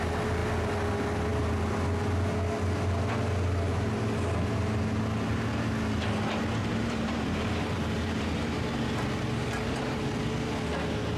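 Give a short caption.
Diesel engines of Caterpillar crawler excavators and a ten-wheel dump truck working together: a loud, steady drone with whining tones that drift slightly in pitch as the machines dig and load, and a few faint knocks.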